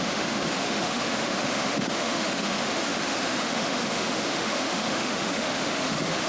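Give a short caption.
Shell Falls, a waterfall on Shell Creek in heavy flow: a steady rushing roar of whitewater plunging into the gorge.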